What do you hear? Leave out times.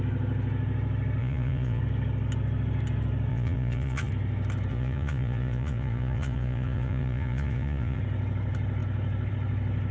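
Big-block Chevy 454 (7.4 L) V8 running under way, heard from inside the truck's cab, loud because the exhaust is cut open before the catalytic converter.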